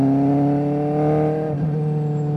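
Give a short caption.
2023 Kawasaki Ninja ZX-4RR's inline-four engine through an SC Project exhaust, revs climbing and falling as the bike rides through the gears.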